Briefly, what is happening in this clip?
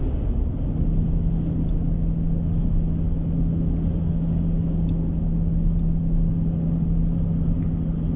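Steady low road rumble of a car's tyres and engine, heard from inside the cabin while driving.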